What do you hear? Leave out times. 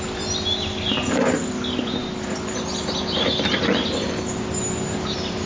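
Small birds chirping on and off over a steady low hum.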